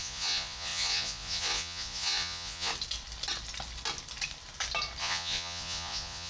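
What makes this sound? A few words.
frying egg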